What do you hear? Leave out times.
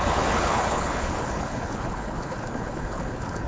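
Steady road noise heard inside a moving car's cabin.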